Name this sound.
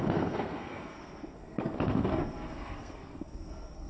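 fireworks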